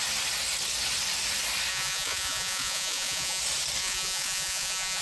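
Raw mutton pieces frying in hot oil in a steel kadai, a steady sizzle, with a few light clicks of a metal spatula stirring the meat.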